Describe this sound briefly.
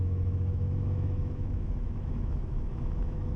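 MAN 18.350 bus heard from inside the cabin while it drives: steady, loud engine and road rumble.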